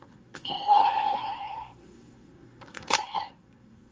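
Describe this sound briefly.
Plastic clicks from a Drag Visor Zwei toy being handled.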